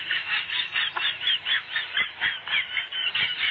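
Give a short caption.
Puppies squealing and yipping while they play-fight.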